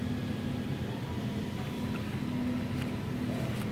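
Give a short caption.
Steady low background hum.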